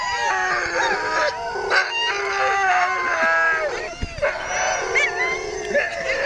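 A team of Alaskan husky sled dogs in harness howling and yelping together, many overlapping cries rising and falling in pitch.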